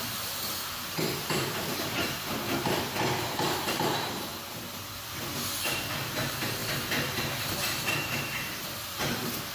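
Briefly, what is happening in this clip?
Steady crackling hiss of stick (shielded metal arc) welding.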